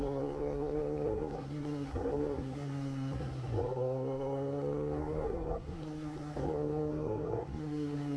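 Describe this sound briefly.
Sport motorcycle engine accelerating through the gears.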